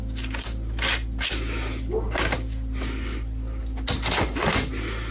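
Metal bike parts clicking and clinking as the stem and headset spacers are slid onto an air fork's steerer tube and seated. The knocks come singly and irregularly, about one a second, bunching together a little before the end.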